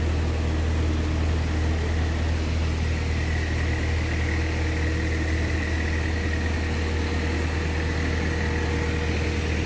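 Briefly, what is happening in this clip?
Steady low mechanical hum with a constant rush of noise, like a motor running.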